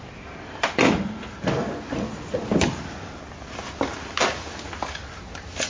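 Handling knocks and clicks of a refrigerator's freezer door and a steel tape measure being set against its wall: a few separate sharp knocks, the loudest about a second in, with quieter clicks spread through.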